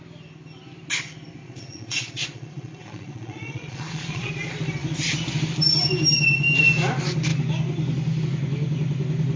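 A motor engine running steadily, growing louder from about three seconds in, with a few sharp knocks over it.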